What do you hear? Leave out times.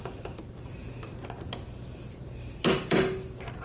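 Two sharp hammer taps on a copper pipe used as a driver to seat the retainer on a Mantis tiller's tine drive shaft, the first with a short metallic ring. Faint small clicks come before them as the pipe is fitted over the shaft.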